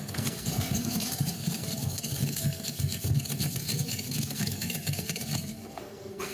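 Wire whisk beating egg yolk and sugar in a glass bowl: a fast, steady clatter of the metal tines against the glass, which eases off near the end.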